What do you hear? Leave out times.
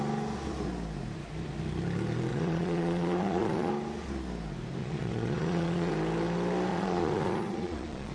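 Porsche 911's water-cooled flat-six at full throttle on a chassis dynamometer during a power run. The engine note climbs and drops back at each of four gear changes.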